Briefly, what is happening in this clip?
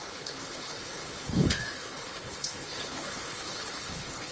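Hot oil sizzling steadily in a steel kadai as stuffed wheat-flour snacks deep-fry.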